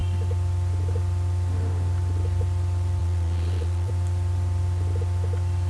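Steady low electrical hum, mains hum picked up on the recording, constant in level with a few faint scattered ticks.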